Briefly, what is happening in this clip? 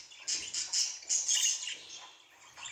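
Budgerigars chirping and warbling in rapid, continuous chatter, with a few short pauses.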